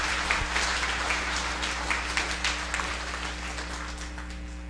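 Audience applauding, the clapping thinning and dying away near the end, with a steady electrical hum underneath.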